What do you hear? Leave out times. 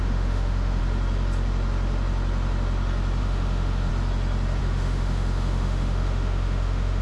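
Semi truck's diesel engine idling steadily with a low, even hum.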